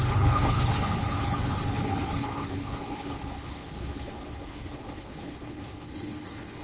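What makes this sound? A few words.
freight train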